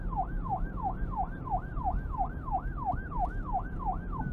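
Emergency-vehicle siren in a fast yelp, its pitch sweeping up and down about three times a second, switching near the end to one long, slowly falling tone, over a low rumble.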